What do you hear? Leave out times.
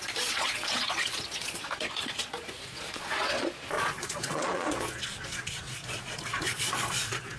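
Hands rubbing and squeezing raw pork in a plastic basin of water, with irregular splashing and dripping.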